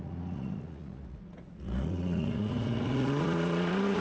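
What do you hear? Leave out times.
Recovery vehicle's engine revving up and down over and over under load while it drags a side-by-side up a sandy river bank on a tow rope.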